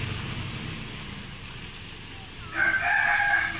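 A rooster crowing once, a call of about a second and a half that starts near the end.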